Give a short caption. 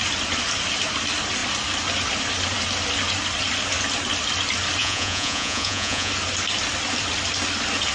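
Water from a small pond waterfall spout pouring and splashing steadily into a koi pond, with a low steady hum underneath.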